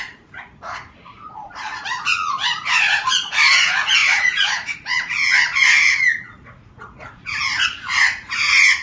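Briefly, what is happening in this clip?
A flock of Australian magpies calling while feeding together.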